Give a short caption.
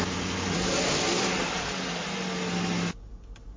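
Land Rover Defender's supercharged 5.0-litre V8 started by push button.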